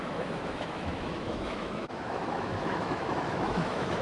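Creek water rushing over rocks in a steady wash of whitewater noise, with some wind on the microphone; it grows a little louder about halfway through.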